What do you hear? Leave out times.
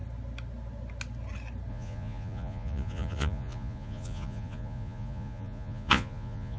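A few small clicks and taps of plastic and metal parts being handled.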